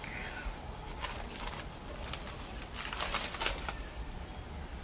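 Plastic sheet crinkling and rustling as a painted board is slid and lifted on it by hand, in short clusters of crackles, the loudest about three seconds in.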